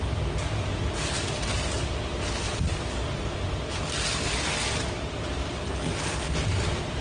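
Tissue paper in a cardboard shoebox rustling and crinkling in several bursts as it is pulled open, with a dull thump about two and a half seconds in, over a steady low rumble.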